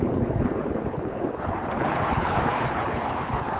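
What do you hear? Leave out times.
Wind rushing over the microphone of a moving Royal Enfield Himalayan 411 motorcycle, with the bike's engine running underneath.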